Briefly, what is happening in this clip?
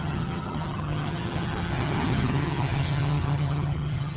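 A motor vehicle's engine running.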